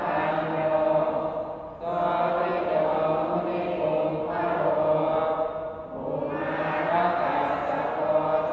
Bangkok, a ceremony in Wat Suthat
Bangkok, a ceremony in the Wat Suthat Temple.
Bangkok, Thailand, 8 April, ~11:00